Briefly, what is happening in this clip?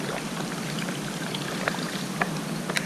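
Steady outdoor hiss at a pond's edge, with light ticks and clicks scattered irregularly through it.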